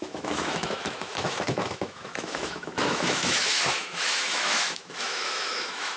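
A large cardboard box being handled on a tabletop: a run of small knocks and rustles, a thump about three seconds in as it comes down, then cardboard rubbing and scraping on the table surface as it is shifted into place.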